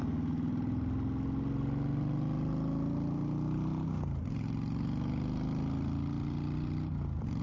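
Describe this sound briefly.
Honda Fury's V-twin engine, fitted with a Cobra exhaust, running under way at a steady cruise.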